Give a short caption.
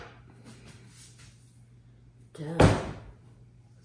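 Pots and pans clattering and cabinet doors knocking as a frying pan is pulled out of a low kitchen cabinet, in two bouts of clatter.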